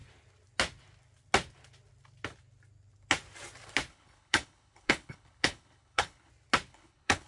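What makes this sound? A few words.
hand tool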